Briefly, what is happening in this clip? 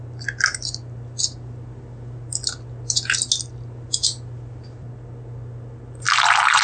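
Liquid being poured into a glass bowl of wet banana muffin batter.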